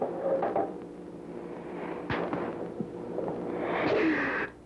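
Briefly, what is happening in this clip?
A woman crying quietly, with sniffs, small clicks of the mouth and shaky, catching breaths.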